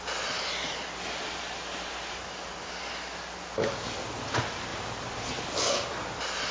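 Steady room-tone hiss, broken by a sharp click about three and a half seconds in and a fainter one a second later, and a short breathy snort from a sleeping person near the end.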